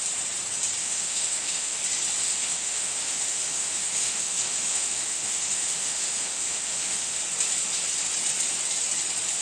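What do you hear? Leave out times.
Rain falling steadily: an even, bright hiss with the faint ticks of single drops scattered through it.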